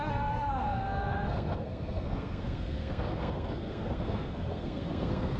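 Strong wind buffeting the microphone of a motorcycle rider's camera at road speed: a loud, steady rumble.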